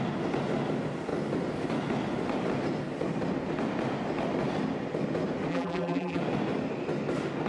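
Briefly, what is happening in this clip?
Electric train running past on the adjacent platform track, a loud steady rumble of wheels clattering over rail joints.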